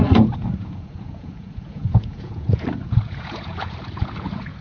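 A large lake trout thrashing and splashing at the surface beside a boat, with a hissing splash about three to four seconds in. A loud clatter of knocks comes right at the start and a few sharp knocks follow later, over a low wind rumble on the microphone.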